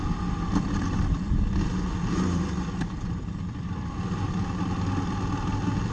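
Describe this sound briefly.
A motorcycle engine running while it is ridden along a village road, under steady wind and road noise.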